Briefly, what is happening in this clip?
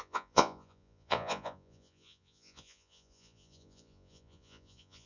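Small plastic case handled and opened.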